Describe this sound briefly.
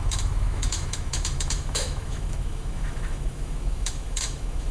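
Pen writing and tapping on a paper scoresheet: a scatter of small irregular clicks.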